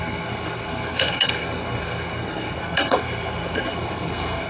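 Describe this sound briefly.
A spoon clinking against a red ceramic bowl as a chopped vegetable salad is tossed.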